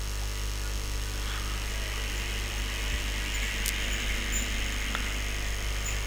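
Steady electrical mains hum with a faint hiss on the recording, and a single faint click about three and a half seconds in.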